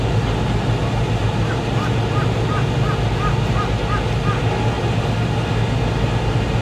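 Steady low hum of the berthed car ferry Silver Queen's engines over harbour noise. About one and a half seconds in, a bird calls in a quick series of short chirps, roughly three a second, for a few seconds.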